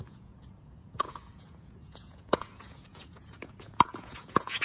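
Pickleball paddles striking a hard plastic ball in a rally: four sharp pops, at about one and a quarter seconds, two and a half seconds, four seconds and just after.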